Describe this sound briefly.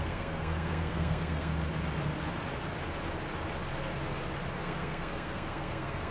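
Heavy rain falling on a city bus's windows and roof, heard from inside the cabin as a steady hiss.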